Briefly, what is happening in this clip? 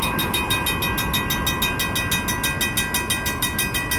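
An old mechanical railroad-crossing bell ringing in fast, even strokes, with a slow freight train at the crossing.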